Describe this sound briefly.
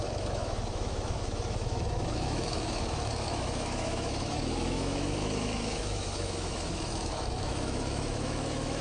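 Motorcycle engine running under way, with heavy wind noise on the microphone.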